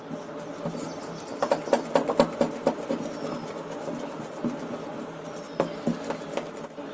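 Wooden rolling pin rolling out a round of dough on a smooth counter: faint light clicking and tapping, with flurries of quick clicks about two seconds in and again near six seconds.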